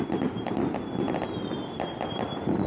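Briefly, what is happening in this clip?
Many fireworks going off at once: a dense, irregular run of bangs and crackles.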